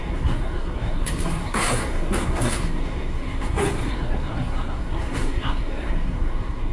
Linsen N. Rd., Taipei City - on the Road
Walking on the Road, Environmental sounds, Traffic Sound, Binaural recordings, Zoom H4n+ Soundman OKM II
Taipei City, Taiwan, 6 February 2014